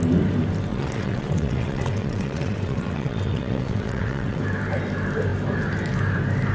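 Crisp fried breadcrumb crust of a mac and cheese ball crackling faintly in scattered small clicks as it is pulled apart by hand, over a steady low electrical hum.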